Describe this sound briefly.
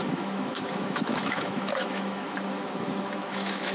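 Unboxing handling noise: cardboard packaging flaps and inserts being moved, with scattered small clicks and taps.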